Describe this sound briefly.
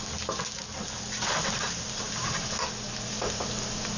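Cauliflower florets sizzling as they go into hot oil and cumin seeds in a nonstick wok, with a steady hiss. A spatula scrapes and clicks many times against the steel bowl and the pan as the florets are pushed in and stirred.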